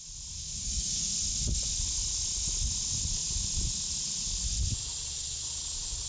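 Open-field ambience: a steady high-pitched hiss with a low wind rumble on the microphone. Several dull thumps come through it, the loudest about one and a half seconds in.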